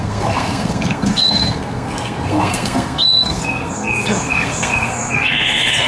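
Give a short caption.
A bird chirping.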